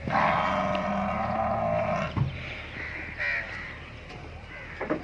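A drawn-out animal call of about two seconds, then a short, higher call about three and a half seconds in.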